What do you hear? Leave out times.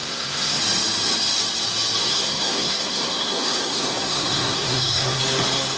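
Vintage AC electric locomotive of a metre-gauge railway approaching, its traction motors and gearing humming and whining over the grinding noise of its wheels on the rails.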